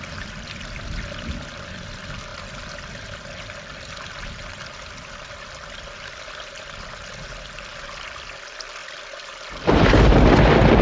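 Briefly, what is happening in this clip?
Thunderstorm: steady rain hiss with low rolling rumbles of thunder.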